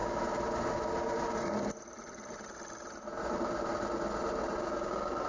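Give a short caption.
Buffalo No. 16 floor drill press running, its twist drill boring into a metal bar held in a vise: a steady machine noise with several steady tones and a high whine at times.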